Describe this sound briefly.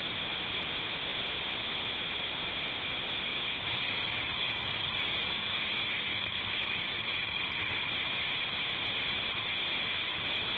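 Yamaha Apex snowmobile running at high speed along a snow trail, a loud steady rush of engine and wind.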